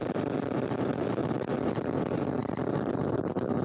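Loud, steady rushing noise coming through a video-call participant's open microphone, starting and cutting off abruptly.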